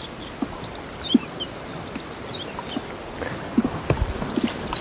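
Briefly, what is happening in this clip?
Small birds chirping repeatedly in the reeds, with a few soft knocks and thumps from handling in an inflatable boat.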